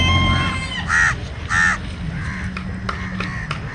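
A rooster's crow ends on a long held note in the first second, over a low rumble that fades at the same time. Then a crow caws twice, about a second in and again just under two seconds in.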